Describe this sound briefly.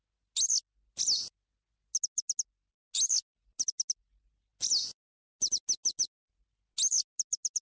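Recorded yellow wagtail calls looped as a hunting lure.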